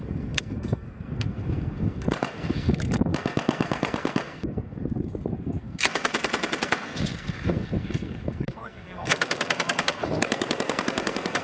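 M240B belt-fed 7.62 mm machine guns firing repeated bursts of about a second each, the shots rapid and evenly spaced, with scattered single shots between the bursts.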